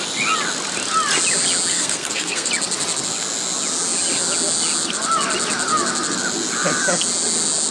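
Outdoor countryside ambience: short bird calls repeating throughout over a high, steady insect drone that turns into a fast pulsing buzz for a second or so about a second in and again through much of the second half.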